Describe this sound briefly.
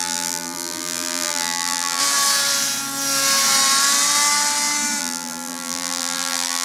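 Battery-powered electric motor and propeller of a radio-controlled paramotor in flight.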